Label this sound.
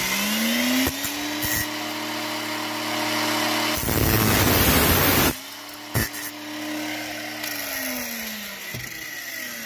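angle grinder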